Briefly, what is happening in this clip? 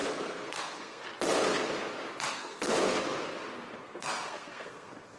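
A 36-shot 1-inch fireworks cake firing.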